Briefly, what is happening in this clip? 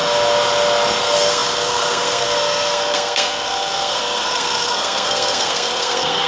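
Sliding table saw running, its blade cutting through wooden boards as they are pushed across the table.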